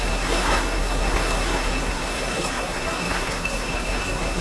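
Steady outdoor ambience: an even hiss with a thin, steady high tone and a low hum beneath it, and a few faint ticks.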